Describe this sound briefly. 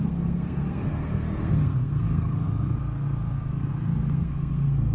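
Small motorbike engine running under way, its note rising and falling a few times.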